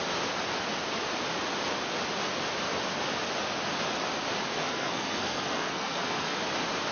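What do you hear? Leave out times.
Rain-swollen mountain stream rushing as white water through a narrow rock channel: a loud, steady rush with no let-up.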